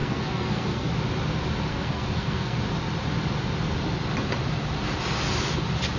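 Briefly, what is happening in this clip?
Baileigh electric bead roller running with a steady low drone as a 16-gauge aluminum panel is fed through its dies, with a few light clicks and taps of the sheet against the machine.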